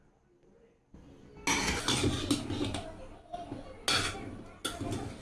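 Slotted metal ladle stirring cooked spiced rice in a pressure cooker, clanking and scraping against the pot's metal sides. It starts after a second or so of quiet, with sharp clanks about one and a half, three and a half and four and a half seconds in.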